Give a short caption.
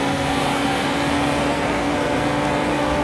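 A car running close by.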